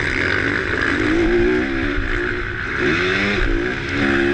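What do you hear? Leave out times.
Motocross dirt-bike engine revving up and down again and again as the bike is ridden hard around a dirt track, heard up close from an onboard camera.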